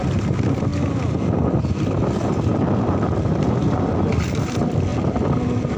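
Steady rush of wind on the microphone over a riding motorcycle's engine and tyre noise.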